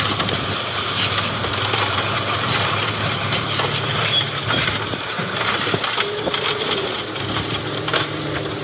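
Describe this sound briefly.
Heavy diesel truck and machinery engines running steadily.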